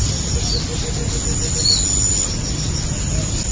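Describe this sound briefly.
Insects in the trees making a steady high-pitched buzz.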